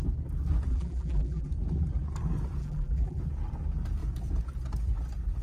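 Four-wheel-drive vehicle driving slowly over a snowy track, heard from inside the cabin: a steady low engine and road rumble with occasional light knocks.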